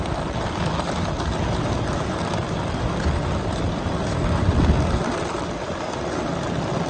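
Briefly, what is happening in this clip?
Wheeled suitcases rolling over concrete pavement: a steady rumble.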